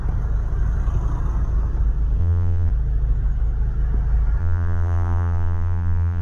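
Steady low rumble inside a car's cabin as it moves slowly in traffic: engine and road noise.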